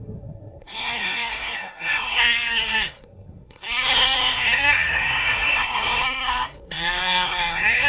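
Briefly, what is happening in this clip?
Long-tailed goral bleating.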